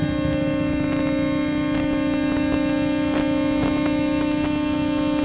City of Brussels, Belgium - Telephone pick-up recording of Metro ride, escalator, and ticket validation machine
Listening to the Metro from Port de Namur to Arts-Loi using a very cheap telephone pick-up coil, and therefore hearing only the electromagnetic waves along this trajectory. The beeps at the end are from when I put my ticket into the ticket validating machine. Mono recording, with telephone pick up coil plugged into EDIROL R09
België - Belgique - Belgien, European Union, 23 March 2013